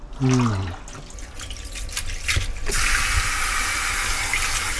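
Water dripping and splashing as wet, brine-soaked greens are lifted out of a steel bowl into a wire strainer. About three seconds in, a kitchen tap turns on and runs steadily into the sink to rinse the greens.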